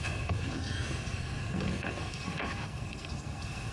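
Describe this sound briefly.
A few hollow knocks and bumps of a wooden paddle and the paddler's body shifting against a plastic kayak.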